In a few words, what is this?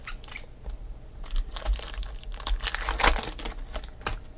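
card pack wrapper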